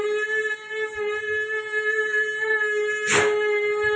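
A small handheld wind toy or whistle blown in one long, steady note. A short noisy burst cuts across it a little after three seconds.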